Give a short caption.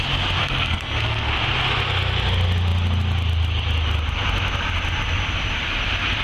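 Steady outdoor street noise with a heavy, uneven low rumble, the sound of road traffic and wind at a handheld microphone.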